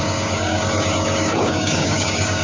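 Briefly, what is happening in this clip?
High-speed buffing machine running steadily with a dense mechanical hum.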